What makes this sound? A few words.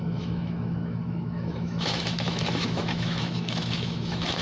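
packing paper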